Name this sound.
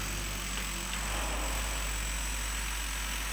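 construction machinery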